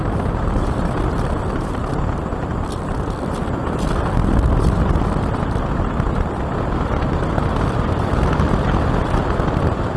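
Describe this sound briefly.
Steady rush of airflow and wind over a dashcam mounted under a Piper Cub in gliding flight.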